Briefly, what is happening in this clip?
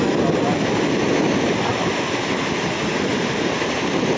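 The 1913 Escher Wyss paddle steamer Gallia passing close by, its paddle wheels churning the water in a steady rushing noise.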